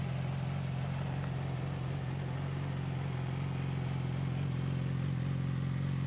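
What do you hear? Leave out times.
2016 Yamaha R6's 599 cc inline-four, breathing through an Arrow titanium slip-on exhaust, idling steadily.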